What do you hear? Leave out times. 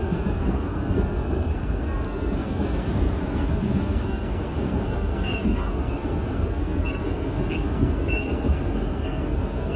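New York City subway train running at speed, heard from inside the car: a steady deep rumble of wheels on the rails, with short high-pitched chirps recurring throughout.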